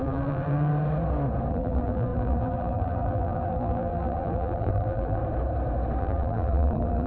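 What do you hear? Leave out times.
Yamaha TD1B racing motorcycle's two-stroke twin engine running hard at speed.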